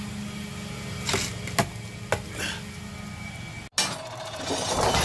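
Truck-mounted carpet-cleaning unit's engine running with a steady low drone, with three sharp footsteps on a concrete walkway between about one and a half and two and a half seconds in. The sound drops out briefly near four seconds, then returns with a rougher rustling noise.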